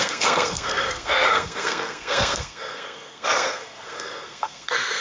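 A person panting heavily while running, breaths coming about every half second to a second, with footsteps on the forest floor.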